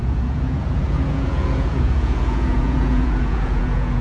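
City street traffic: a steady, loud rumble of passing motor vehicles with faint engine hum.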